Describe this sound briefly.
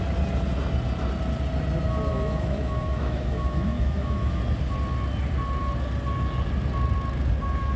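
Light turbine helicopter running on the ground: a loud low rotor rumble under a turbine whine that slowly falls in pitch, as the engine winds down.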